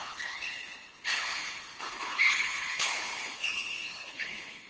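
Badminton rally: rackets strike the shuttlecock about every one and a half to two seconds, each hit sharp and echoing through the hall. Short high squeaks of court shoes on the floor come between the hits.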